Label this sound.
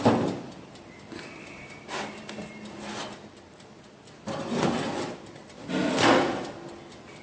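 baking tins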